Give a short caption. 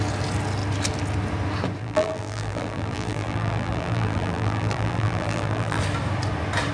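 Restaurant kitchen background: a steady low hum under scattered clinks and knocks of metal utensils and pots.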